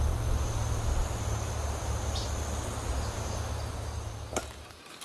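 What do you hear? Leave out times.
A high, steady insect buzz.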